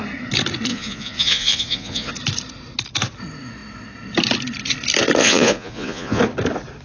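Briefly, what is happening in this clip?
Die-cast toy trucks and a clear plastic storage case being handled on a tabletop: irregular small clicks and clacks of metal and plastic.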